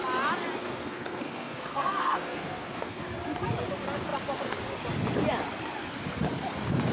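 Busy beach ambience: other people's voices over a steady hiss of wind and gentle surf, with two short high calls about half a second and one and a half seconds in.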